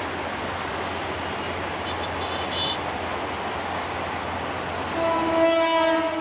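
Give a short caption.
A GM-EMD GT18L-2 diesel locomotive hauling a metre-gauge passenger train around a curve, running steadily and growing louder as it nears and passes.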